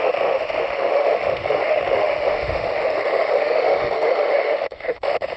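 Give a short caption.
Static hissing from a Midland NOAA weather radio's small speaker while it is tuned between weather-band channels, with no station voice coming through.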